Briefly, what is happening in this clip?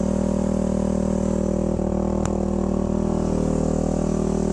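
2001 Yamaha YZ426F's four-stroke single-cylinder engine running steadily at idle after being kick-started.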